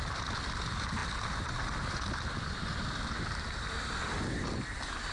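Wind buffeting the camera microphone over the rumble and rattle of a mountain bike rolling fast down a rough, rocky dirt trail.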